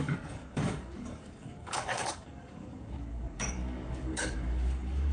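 Metal spoon and fork clinking and scraping against a ceramic plate: a handful of sharp taps, the loudest about half a second in, with a low hum under the second half.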